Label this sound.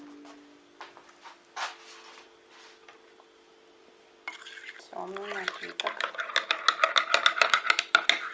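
spoon stirring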